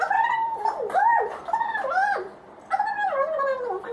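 A dog whining in a string of high cries that rise and fall, in two bouts with a short break about two and a half seconds in.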